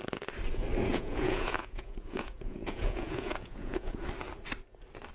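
Close-miked chewing of a mouthful of shaved ice dusted with matcha powder: a dense run of crunches and crackles that gets louder about half a second in.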